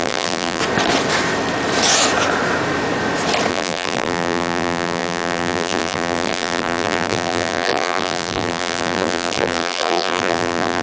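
Zipper of a Belkin neoprene iPad sleeve being drawn open in several short scratchy strokes, the strongest about two-thirds of the way in, between quiet rustles of the neoprene being handled.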